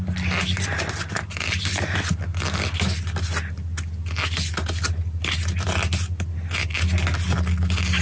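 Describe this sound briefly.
Pages of a small glossy album photo book being turned and handled: irregular paper rustles, flicks and soft scrapes all through, over a steady low hum.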